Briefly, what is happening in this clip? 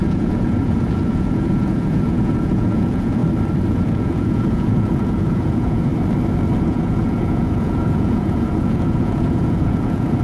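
Steady cabin noise inside a Boeing 777-200ER climbing out after takeoff, heard from a window seat behind the wing: a loud, even low rumble of airflow and its Rolls-Royce Trent engines, with two faint steady whining tones above it.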